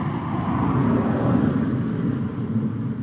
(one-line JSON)
{"title": "Trachilos, Crete, wind in electric wires", "date": "2019-04-30 13:20:00", "description": "the day was windy and there's kind of aeolian harp in the wires....", "latitude": "35.51", "longitude": "23.63", "altitude": "2", "timezone": "Europe/Athens"}